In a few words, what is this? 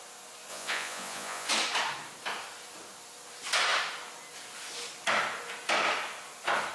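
plastic panels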